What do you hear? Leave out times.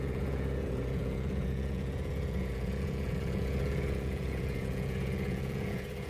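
1982 Evinrude 15 hp two-cylinder two-stroke outboard motor running steadily at low speed, pushing an inflatable dinghy.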